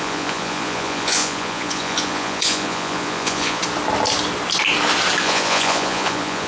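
Close-miked eating of crab meat from a seafood boil: wet mouth sounds and chewing as crab meat is taken off a fork, with a few sharp clicks, the loudest about two and a half seconds in.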